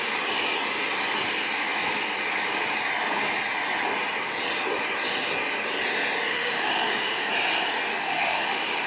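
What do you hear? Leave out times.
Vacuum cleaner running steadily with a high motor whine, its nozzle held to a cat's coat to suck up loose fur.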